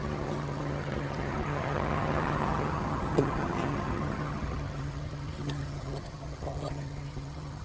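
A vehicle passing: a rush of noise that swells and fades over a few seconds, with one sharp knock near its peak, over a steady low hum.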